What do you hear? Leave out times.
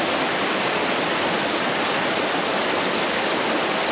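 A snowmelt- and rain-swollen mountain brook rushing loudly and steadily over rocks.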